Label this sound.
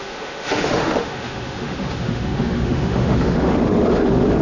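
thunderstorm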